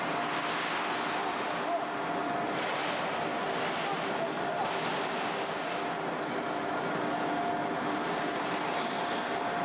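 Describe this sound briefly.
Pipe-opening machine running: its rollers and gear train make a loud, steady mechanical noise with a few held tones.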